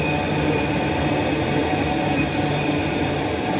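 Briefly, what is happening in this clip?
Freight train wagons rolling past close by: a steady rumble and clatter of steel wheels on the rails.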